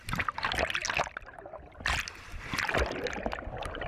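Seawater splashing and sloshing close against a chest-mounted GoPro as people grapple in the shallows, the camera dipping under the surface near the end.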